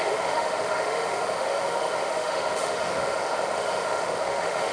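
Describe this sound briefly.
Steady mechanical whine and hum from a radio-controlled Cat 980 wheel loader model as it lifts and tips a bucket of pellets into a model haul truck.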